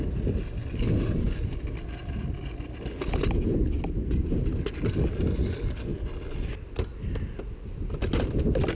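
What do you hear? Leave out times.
Stunt scooter's small hard wheels rolling over rough asphalt and skatepark ramps, a continuous rumble, with several sharp knocks as the wheels hit ramp edges and land.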